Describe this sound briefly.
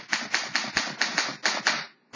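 1950 Underwood Leader manual portable typewriter being typed on, just refurbished.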